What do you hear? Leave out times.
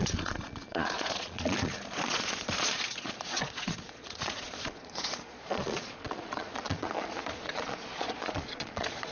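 Plastic shrink-wrap torn and crumpled off a sealed cardboard box of trading cards, a busy run of crinkling and tearing with knocks as the box is opened and its packs are handled and set on the table.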